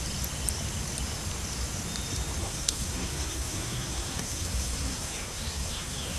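Rural field ambience: a steady high-pitched insect drone over a low rumble, with a few short bird chirps about five to six seconds in.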